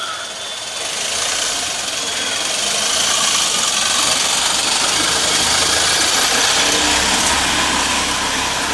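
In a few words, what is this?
van engine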